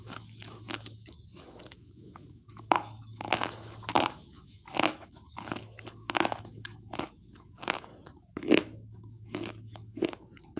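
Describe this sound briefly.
Close-up crunching and chewing of a white, chalk-like mineral bar: many sharp, irregular crunches.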